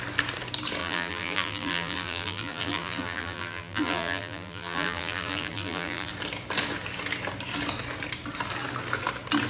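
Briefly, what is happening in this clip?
Metal spatula stirring batik clams in chili sauce in a wok, scraping the pan and clattering the shells. It comes in irregular bouts.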